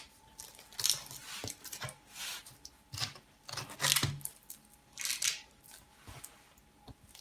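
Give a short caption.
Metal spatula and knife scraping over a jam-covered sponge cake sheet on parchment paper in short, irregular strokes.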